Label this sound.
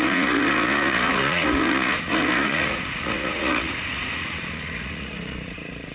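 dirt bike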